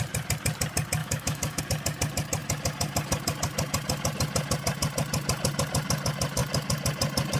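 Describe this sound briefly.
Wolseley WD2 stationary engine running steadily with an even beat, belt-driving a small pump.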